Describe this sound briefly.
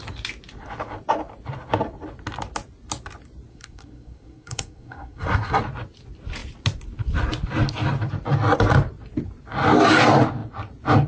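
Tiny neodymium magnetic balls clicking and snapping together as they are handled, pulled apart and pressed into shape.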